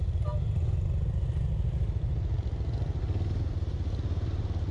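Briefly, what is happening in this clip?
Small Suzuki motorcycle's engine running steadily under way, heard from the rider's seat, with a fast even pulse low in pitch.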